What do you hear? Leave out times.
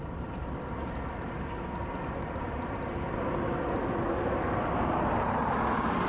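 Class 37 diesel locomotives with English Electric V12 engines hauling a test train past.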